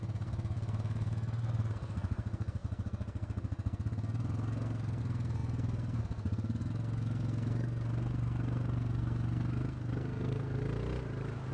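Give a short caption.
2010 Yamaha Grizzly 700 ATV's single-cylinder engine running under load on a muddy trail, its note rising and falling with the throttle.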